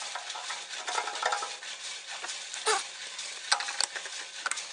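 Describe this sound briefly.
Bursts of sharp clicking and scraping as the hole saw is handled against the drill-press table.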